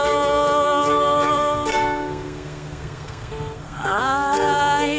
Merida - Mexique
À l'entrée du "Passage de la Révolution", quelques minutes avec Cecia Dominguez
27 October 2021, 11:30